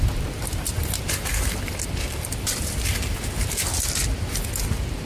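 A dog sniffing and nosing through loose gravel to find a buried scent, with small stones shifting and clicking in scattered short, sharp ticks.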